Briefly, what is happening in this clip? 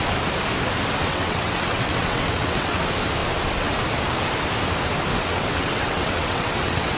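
Steady, unchanging hiss spread evenly from deep to high pitches, with no beat, tune or separate events: a masking noise track of the kind subliminal recordings use to cover quiet affirmations.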